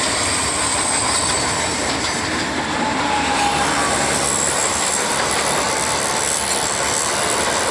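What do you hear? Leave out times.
Empty flatbed freight wagons rolling past close on the near track.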